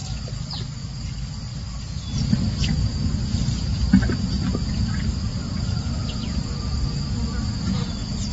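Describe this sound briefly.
Outdoor ambience.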